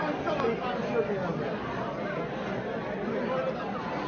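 Many people chatting at once, overlapping conversations filling the room.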